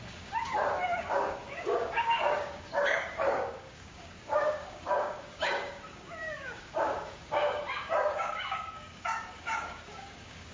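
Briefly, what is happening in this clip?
Dogs barking and yipping in repeated bouts with short lulls between them.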